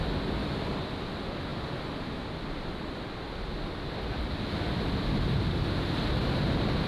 On the coast, Facing hillside, sound of the waves